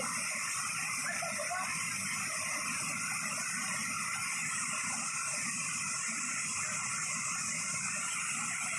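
Small waterfall cascading over rocks into a pool: a steady rush of falling water.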